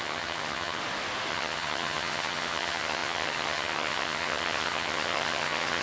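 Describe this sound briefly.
Steady rush of the Spree river running over its rocky bed, an even hiss of moving water.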